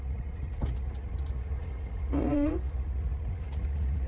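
Tata Prima 5530 truck's diesel engine idling with a steady low rumble, heard from inside the cab. A click comes just under a second in, and a brief voice about halfway through.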